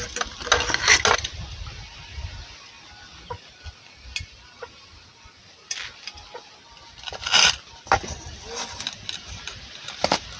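A kitchen knife clicking and scraping against metal cooking pots as baked bread is cut and lifted out. Scattered sharp clinks, a cluster about a second or two in, another past the middle and one more near the end, with quiet stretches between.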